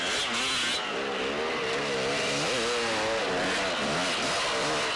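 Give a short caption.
Two-stroke motocross bike being ridden hard in deep sand, its engine revving up and down over and over as the throttle is worked. Very loud.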